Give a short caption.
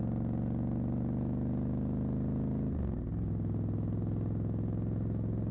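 Triumph Scrambler 1200 XC's 1200 cc parallel-twin engine and exhaust under way.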